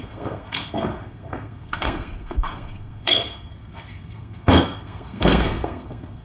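Footsteps of boots on a wooden floor walking away, then a few sharp knocks and clicks, two of them loud with a short ring, about three and a half and four and a half seconds in.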